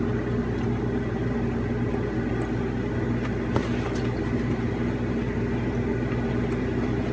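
Steady electrical machine hum, like a fan or appliance running in a small room, with one faint click about four seconds in.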